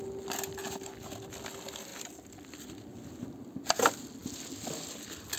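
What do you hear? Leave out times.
Plastic bags and foil crinkling and tearing as they are tugged out of the dry forest floor with a litter-picker grabber, with irregular sharp crackles and snaps.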